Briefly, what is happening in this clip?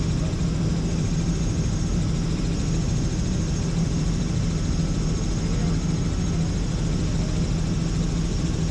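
Helicopter in level flight heard from inside the cabin: steady engine and rotor noise with a constant low hum and a thin, steady high whine.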